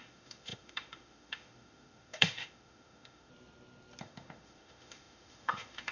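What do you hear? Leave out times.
Sparse light clicks and taps over a faint steady hum.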